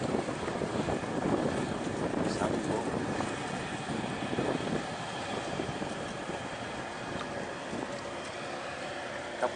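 Boat engine running steadily close by, with water rushing and wind buffeting the microphone. A voice speaks briefly near the end.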